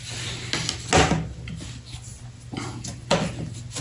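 Light knocks and clicks of small plastic parts being handled: a yellow plastic gear motor and an acrylic chassis plate moved and set down on a cutting mat, the loudest knock about a second in.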